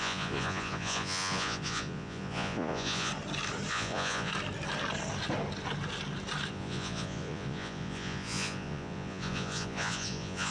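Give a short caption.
Gravel, grit and soil being scraped up and handled by hand: scattered small clicks and gritty scrapes of pebbles, some dropping onto a plastic toy trailer, over a steady low hum.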